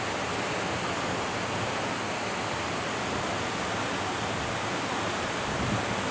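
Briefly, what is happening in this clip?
Waterfall pouring into a rock pool: a steady, even rush of falling water.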